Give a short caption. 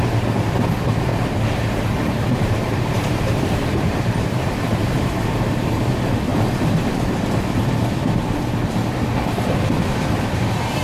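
Passenger train running, heard from on board: a steady rumble of wheels on track with clickety-clack over the rail joints.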